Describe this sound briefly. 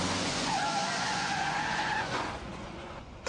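Car on the road.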